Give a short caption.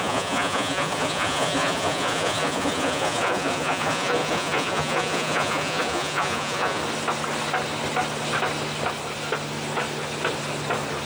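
Small saddle-tank steam locomotive.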